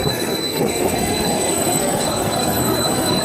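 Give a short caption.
A jet turbine running steadily on the ramp: a high, unchanging whine over a broad rushing noise.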